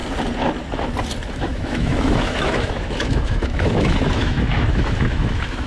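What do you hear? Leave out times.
Mountain bike descending a stony singletrack: wind rushing over the action camera's microphone, with tyres on loose stones and the bike rattling in many small knocks.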